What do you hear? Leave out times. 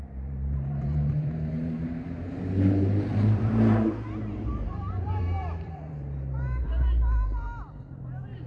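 A motor vehicle's engine passes close by.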